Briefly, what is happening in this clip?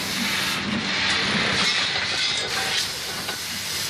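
Rotary pouch filling and sealing machine running: steady mechanical clatter with repeated hisses of compressed air from its pneumatic actuators, swelling a few times.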